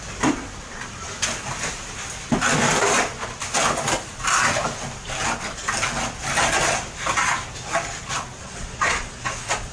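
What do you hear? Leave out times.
Hand trowel scraping and spreading wet cement mortar across a kitchen cabinet's base slab in repeated strokes, with a few knocks early on.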